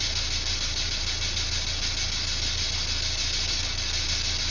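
Steady radio static hiss from a P-SB7 spirit box sweeping through stations, over a low electrical hum. It is the background through which the investigator listens for answering voices.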